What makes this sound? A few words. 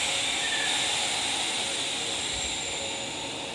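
train air hiss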